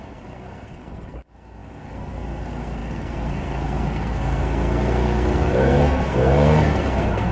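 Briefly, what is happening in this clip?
Ski-Doo Elan snowmobiles' two-stroke engines running along a trail, the pitch rising and falling as the throttle opens and eases.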